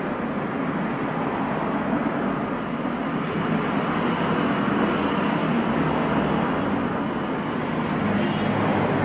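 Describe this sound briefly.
Steady street background noise of passing traffic, a continuous rumbling hiss with no clear single event.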